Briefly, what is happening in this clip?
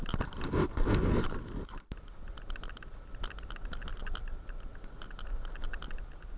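Ride noise from a scooter travelling along a rough concrete lane.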